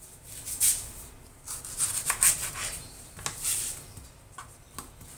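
A kitchen knife and hands working an onion and tomato on a cutting board: scattered crisp taps and papery scrapes, with no steady rhythm. The sound cuts off suddenly near the end.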